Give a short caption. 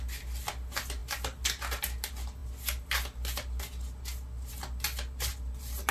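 A tarot deck being shuffled by hand: an irregular run of quick soft flicks and card-on-card slaps.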